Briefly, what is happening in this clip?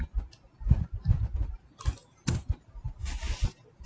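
Computer keyboard and mouse clicks: irregular, scattered key presses and button clicks.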